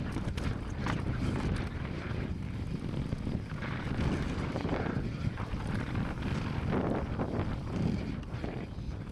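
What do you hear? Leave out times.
Mountain bike descending a dirt downhill trail at speed: wind on the microphone and tyres on dirt, with a steady run of knocks and clatter from the bike over roots and bumps.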